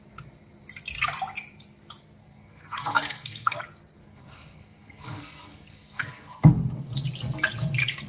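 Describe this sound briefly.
Rice being washed by hand in water in a metal pot: faint swishing, small splashes and clicks of grains and fingers against the pot.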